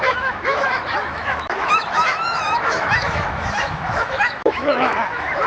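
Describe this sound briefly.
Dogs barking and yelping excitedly, many calls overlapping without a break.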